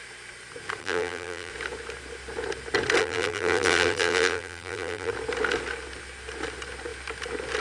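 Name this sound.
wind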